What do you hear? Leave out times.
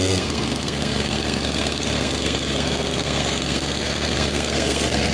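Mitsubishi TL23 brush cutter's small two-stroke engine running steadily, now fed from a petrol tank after conversion from canister gas fuel.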